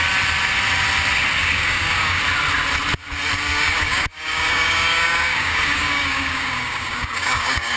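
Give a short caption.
Rotax Max Junior 125cc single-cylinder two-stroke kart engine running at racing speed, its pitch repeatedly climbing as it accelerates out of corners and dropping off as it slows into the next one, with a few brief dips in level.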